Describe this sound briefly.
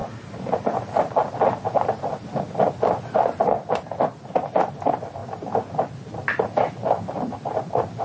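A rabbit digging in a glass tank of sand, its front paws scraping the sand in a fast, continuous run of scratching strokes.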